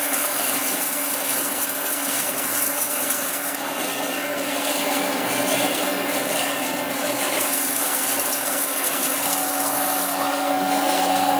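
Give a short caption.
Metallographic grinding-polishing machine running wet: the platen spins silicon-carbide paper (#2400 grit) under a sample holder with water flowing, giving a steady motor hum and wet grinding hiss.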